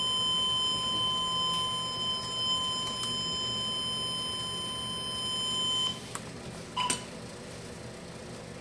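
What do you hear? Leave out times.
Zimmer ATS 2000 tourniquet machine sounding a steady, high-pitched alarm tone while it shows its AL2 FAIL error, a fault the technician traces to a pressure sensor.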